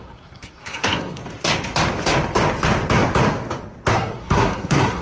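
Hammer blows on a corrugated metal roofing sheet, fastening it down. The blows come in a rapid run of sharp, ringing strikes, about four a second after a slower start.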